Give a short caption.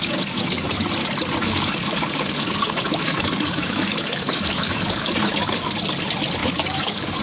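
Water flowing steadily through a small roadside drain channel, a continuous rushing trickle over stones.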